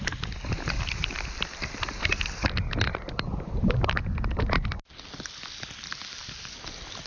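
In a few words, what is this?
wind noise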